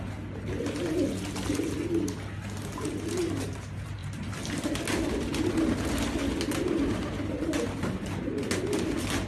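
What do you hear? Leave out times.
Pigeons cooing repeatedly, a low burbling that keeps going.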